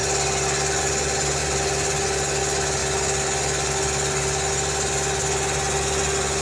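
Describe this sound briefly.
A boat's engine running steadily at a constant speed, with an even, unchanging drone.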